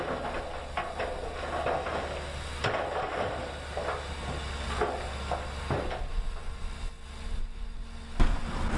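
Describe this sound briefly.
Heavy diesel earthmoving machinery running, a bulldozer and dump trucks working sand and stone, with a steady low engine rumble.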